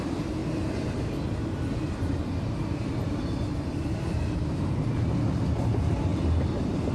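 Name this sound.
freight train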